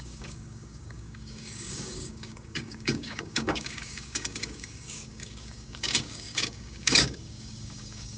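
Plastic protective backing film being peeled off the adhesive underside of a foam weatherstrip on a metal bed rail, giving a run of short crinkling, tearing crackles, the loudest about three and six and a half seconds in.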